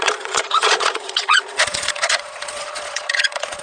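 Aluminium-framed cargo platform being handled and set down into place: a scatter of sharp clicks, knocks and scrapes, with a short squeak about one and a half seconds in.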